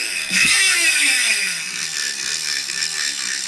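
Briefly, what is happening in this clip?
DT Swiss star-ratchet rear hub freewheeling as the cassette is spun backward by hand: a fast ratchet buzz that slows and drops in pitch as each spin dies away, repeated several times.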